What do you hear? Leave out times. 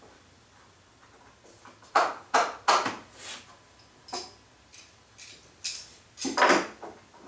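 Metal bar clamps being handled and tightened onto a freshly glued tabletop.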